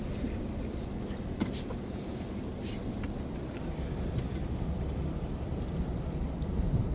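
Steady low rumble of a car's engine and tyres, heard from inside the cabin while driving, with a few faint clicks.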